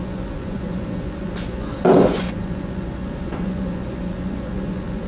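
One sharp clack of something hard being knocked or set down, about two seconds in, dying away quickly, with a couple of faint ticks around it. A steady low hum runs underneath.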